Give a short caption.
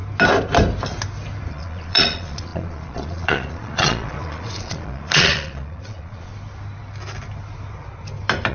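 Irregular metallic clicks, clinks and knocks of brake shoes, return springs and hand tools being handled on a drum brake backing plate while the rear brake shoes are fitted, over a steady low hum.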